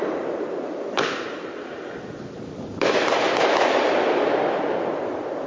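Aerial firework shells bursting: two booms, about a second in and again near the middle, each followed by a long rolling echo that slowly dies away.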